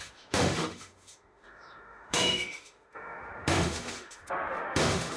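Pickaxe striking the sheet-metal casing of a Bosch washing machine: four hard clanging blows about a second and a half apart, each ringing briefly.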